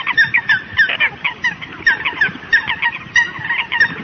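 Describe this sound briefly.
Flock of Eurasian coots calling: many short, honking calls overlapping in a dense, continuous chorus.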